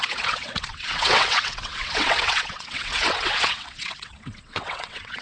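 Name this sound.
muddy water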